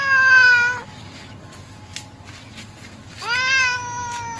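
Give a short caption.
Hungry tortoiseshell cats meowing: two long, drawn-out meows.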